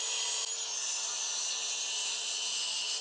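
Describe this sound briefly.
Ryobi corded circular saw cutting through a sheet of engineered-wood T1-11 siding with a steady high whine.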